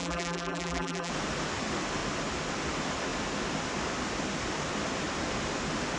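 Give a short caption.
Steady, even hiss that does not change.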